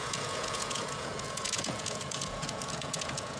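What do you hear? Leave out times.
Hard plastic wheels of a pedal go-kart and a towed wagon rolling over asphalt.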